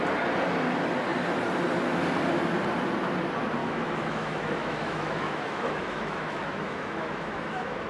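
Stadium crowd noise: a steady din of many voices from the rugby supporters in the stand, easing slightly toward the end.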